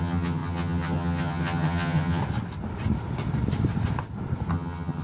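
Wooden hand plane shaving a cricket bat handle in quick repeated strokes, the blade scraping across the wood about three times a second. The handle is being planed down to shape where it meets the blade.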